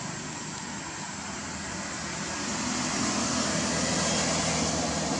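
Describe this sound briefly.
Road vehicles passing.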